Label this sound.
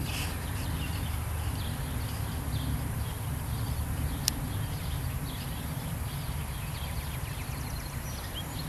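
birds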